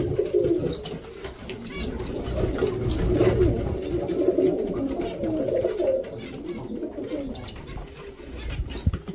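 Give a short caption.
Domestic pigeons cooing almost without a break, a low warbling coo that swells and fades in waves, with many short, high chirps from zebra finches scattered through it.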